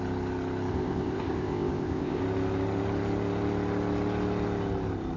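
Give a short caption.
Shuttle boat's engine running steadily from aboard, its pitch creeping slowly upward.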